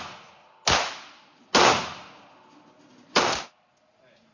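Four handgun shots on an indoor shooting range, each trailing off in a ringing echo off the range walls. The first three come about a second apart; the fourth follows after a longer pause and stops short.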